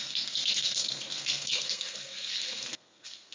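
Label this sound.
tap water, knife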